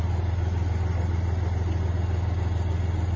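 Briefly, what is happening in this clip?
Tank's diesel engine idling, a loud, deep, steady drone.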